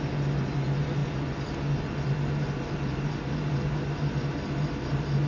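Room air conditioner running: a steady low hum with a rush of air.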